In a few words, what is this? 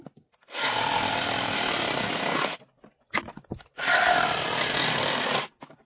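power saw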